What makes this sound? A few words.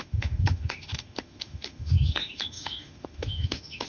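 body tapping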